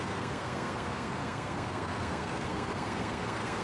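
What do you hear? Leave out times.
Rough sea surf breaking over and washing among shoreline rocks.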